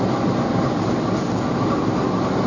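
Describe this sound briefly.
GE CC201 diesel-electric locomotive's V8 diesel engine running steadily, heard up close.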